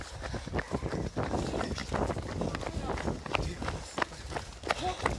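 Running footsteps of several people on asphalt, among them a firefighter in boots and full turnout gear: quick, irregular thuds heard from among the runners.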